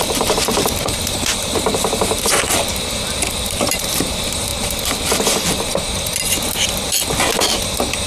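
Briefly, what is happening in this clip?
A knife and a metal carving fork working on a wooden cutting board while grilled meat is sliced: scattered clicks, taps and short scrapes of steel against the board and the meat.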